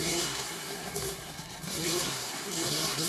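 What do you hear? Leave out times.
Suzuki TS125's single-cylinder two-stroke engine being revved in repeated throttle blips, its pitch rising and falling with each one.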